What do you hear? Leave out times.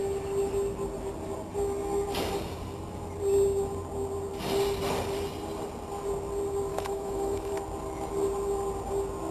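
Train running, with a steady high wheel squeal over a low rumble.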